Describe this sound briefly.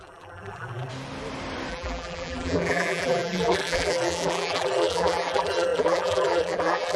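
The 6.2-litre V8 of a Mercedes C63 AMG revving hard.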